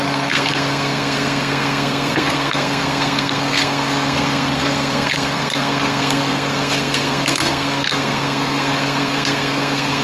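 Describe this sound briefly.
Steel plates and friction clutch plates of a Ford 8F40 automatic transmission clutch pack being stacked by hand into the clutch drum, giving scattered light metallic clinks and clicks, over a steady hum.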